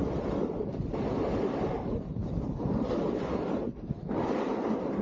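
Snowboard sliding over firm snow, the board scraping in long stretches broken by brief lulls, with wind rushing over the microphone.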